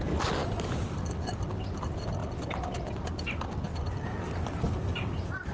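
Soft rustling and clicking of potting soil scooped by hand and dropped into a terracotta pot, with one brief rustle about half a second in standing out. Birds chirp faintly now and then in the background.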